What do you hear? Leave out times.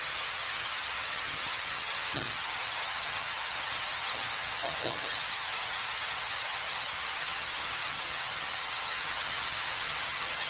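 Vegetables sizzling steadily in hot oil in a wok while napa cabbage is stir-fried, with three faint knocks of a wooden spatula against the wok.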